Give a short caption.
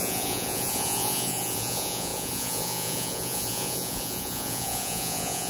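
Sheep shearing handpiece running steadily with a continuous whirring buzz as it cuts the fleece off a ram.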